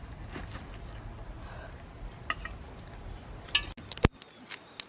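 Scattered light clicks and knocks of hard objects being handled: a few in the first seconds, then a quick cluster after about four seconds with one louder knock. Small hearth stones and dry twigs being moved about on gravel by hand.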